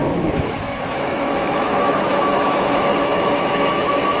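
Steady mechanical running noise of a passing vehicle, with a steady whine that grows stronger about two seconds in.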